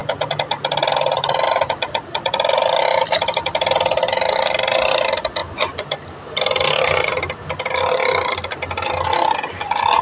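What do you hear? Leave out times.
Plastic pull-along dog toy dragged on its string across rough concrete, its wheels and leg mechanism clattering in rapid clicks, with a couple of short pauses where the pulling stops.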